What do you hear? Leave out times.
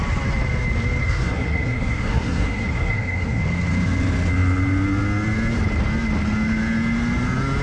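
Single-cylinder 125cc two-stroke Rotax Junior Max kart engine heard on board.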